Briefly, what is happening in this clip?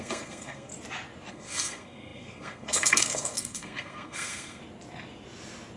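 Boston terriers scuffling with a cat.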